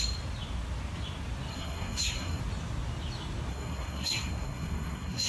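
American robin giving sharp, very short alarm calls, four loud ones spaced one to two seconds apart with fainter chirps in between. This is the sound of an agitated robin, which the listener takes to be upset at a grackle or starling.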